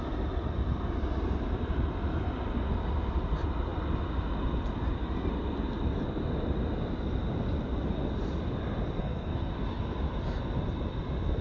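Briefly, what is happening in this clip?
Boeing 737-800's twin CFM56-7B turbofans at takeoff thrust during the takeoff roll, a loud steady jet roar.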